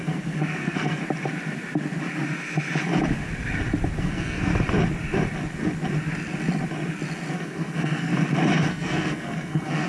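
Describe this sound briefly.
Scattered clicks and knocks of a fishing rod and spinning reel being handled, over a steady low hum.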